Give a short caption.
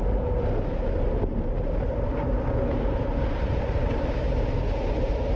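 Wind rushing over an action camera's microphone on a road bike descending at speed: a loud, steady, heavy rumble.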